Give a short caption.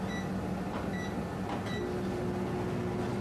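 Microwave oven being set going.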